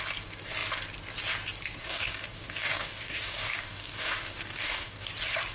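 A bare hand squeezing and mixing margarine, sugar, oil and egg in a glass bowl: wet squelching strokes, about two or three a second.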